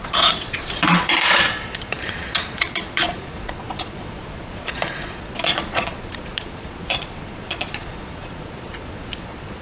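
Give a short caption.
Cordless impact driver hammering a nut tight on an eye bolt: a few short bursts.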